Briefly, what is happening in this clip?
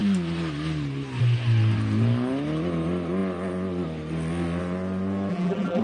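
Peugeot 106 XSi rally car's engine driven hard through a corner, the revs rising and falling several times in quick succession.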